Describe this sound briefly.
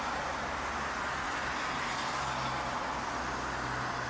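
Steady road-traffic noise.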